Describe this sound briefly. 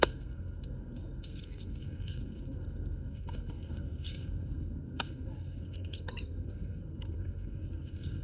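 Dry wood being broken up for firewood: a sharp crack now and then, about eight in all at irregular intervals. Under it runs a low, steady rumble of wind.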